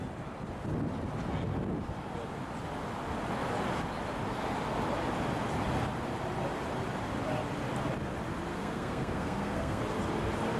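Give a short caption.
Busy city street ambience: steady road traffic with the voices of people nearby.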